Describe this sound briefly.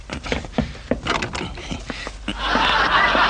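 Studio audience laughing: a few sharp clicks.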